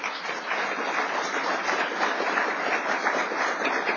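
Audience applauding in a lecture hall, a dense patter of many hands clapping that starts just after a brief pause and carries on steadily.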